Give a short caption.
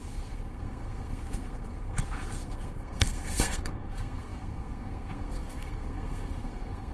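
Soft slime squeezed in the hands, with scattered sharp pops and clicks.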